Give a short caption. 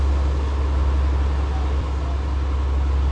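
Engine-driven water pumps on trucks running with a steady, unbroken low drone.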